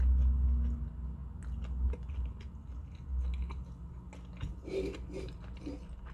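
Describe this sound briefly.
A person chewing a mouthful of chicken burger, with many small wet mouth clicks and a light crunch.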